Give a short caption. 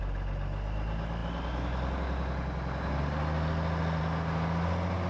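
Cummins diesel engine of a 1984 Freightliner cab-over pulling a grain hopper trailer as the truck drives up close.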